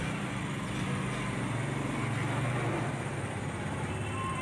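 A motor vehicle passing on the street below. Its engine noise grows to a peak about two and a half seconds in, then fades, over a steady background of urban traffic.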